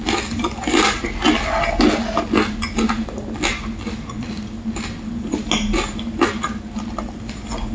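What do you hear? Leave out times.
Close-miked chewing of linguine in tomato sauce and of sauce-dipped crusty baguette: irregular wet mouth sounds with sharp crackling crunches.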